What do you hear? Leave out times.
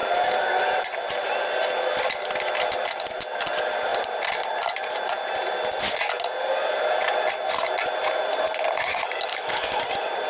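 Metal clinks, taps and rattles from handling the fan's chrome wire guard and parts while the fan is being reassembled, coming in irregular clusters over a steady background hum.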